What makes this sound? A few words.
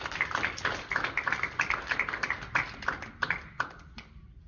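applause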